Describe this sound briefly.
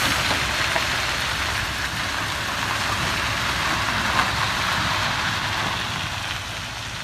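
Scania R164's V8 diesel engine running, a steady low hum under a noisy hiss.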